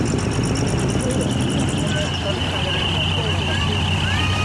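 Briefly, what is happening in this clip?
Heavy trucks' diesel engines running steadily as the trucks pull slowly away, with a steady, wavering high-pitched tone over them and voices in the crowd.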